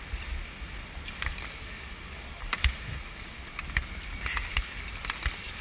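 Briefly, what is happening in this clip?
Speed-skate blades scraping and hissing over the ice stroke after stroke, with frequent sharp clicks, under a low rumble of air rushing past the microphone.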